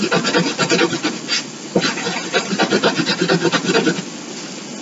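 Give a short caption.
Pencil scratching on paper in quick back-and-forth strokes while shading in a drawing's small eyes.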